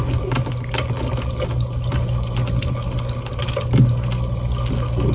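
Letter tiles clicking lightly as they are drawn and laid out: a louder clatter right at the start, then scattered faint clicks.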